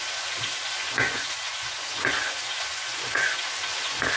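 Knife cutting a tomato on a wooden cutting board: four sharp taps about a second apart. Under them runs the steady sizzle of diced vegetables frying in an uncovered pan.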